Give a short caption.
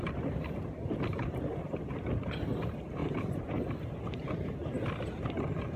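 Pedal boat underway: a steady churning noise with many short knocks from the pedal drive and paddle wheel, mixed with wind buffeting the microphone.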